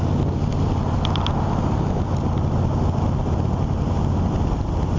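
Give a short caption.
A vehicle driving steadily along a paved road: constant low engine hum and road rumble.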